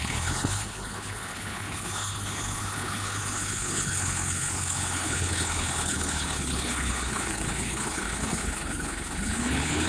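Swaraj 744 XT tractor's three-cylinder diesel engine running hard under load as it struggles up a steep dirt slope. About nine and a half seconds in, the engine revs up and then drops back.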